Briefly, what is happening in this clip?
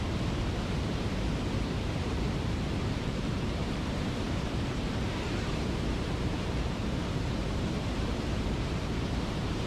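Waterfall.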